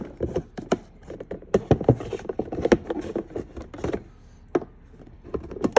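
Flathead screwdriver prying a plastic organizer insert off its retaining tabs in a Ridgid tool box lid: an irregular run of sharp plastic clicks and knocks with scraping between them, as the tabs are worked loose.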